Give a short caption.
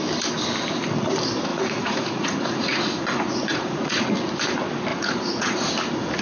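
A pug biting and chewing watermelon, with irregular crunching bites.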